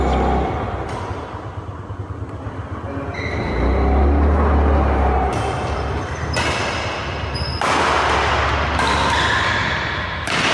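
Badminton rackets striking a shuttlecock in a doubles rally: about four sharp hits in the second half, each ringing briefly in the hall, with short high squeaks of shoes on the court.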